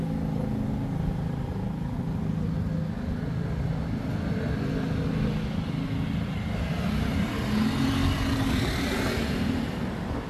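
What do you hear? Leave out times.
City street traffic: vehicle engines running steadily, with one vehicle passing close.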